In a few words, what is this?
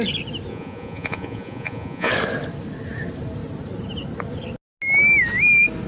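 insects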